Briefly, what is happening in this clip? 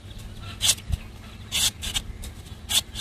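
Curved sickle blade chopping into tender palmyra fruits.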